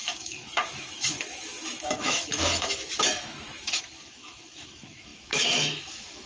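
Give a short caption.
Plastic spatula knocking and scraping against a small nonstick frying pan, a quick run of short clicks and scrapes.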